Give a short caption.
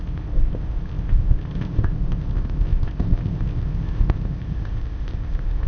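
Wind rumbling over the microphone while riding down a groomed snow slope, with the hiss and scrape of sliding on the snow.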